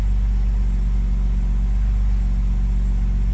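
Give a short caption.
Ignition keys jangling as they go into the lock.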